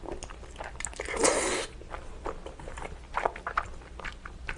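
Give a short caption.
Close-miked eating of creamy noodle tteokbokki: wet chewing and mouth clicks throughout.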